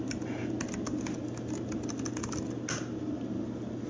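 Typing on a laptop keyboard: irregular runs of light key clicks, thinning out near the end.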